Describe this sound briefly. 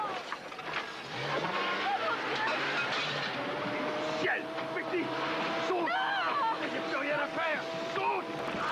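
Camper truck's engine running while its tyres slide and crunch on gravel, the vehicle slipping over a drop.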